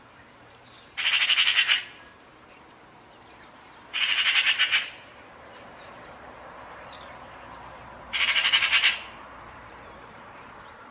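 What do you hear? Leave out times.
Crow cawing.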